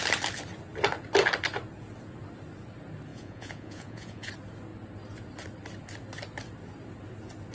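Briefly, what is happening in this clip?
A tarot deck being shuffled by hand.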